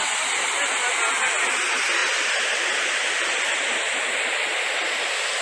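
Small waterfall pouring steadily: an even rush of falling water.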